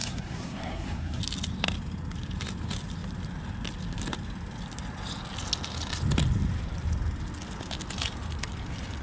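Fillet knife cutting along the backbone of a large mangrove snapper: a run of small scattered crackles and scrapes as the blade works through flesh and bone. A brief low rumble comes just past the middle.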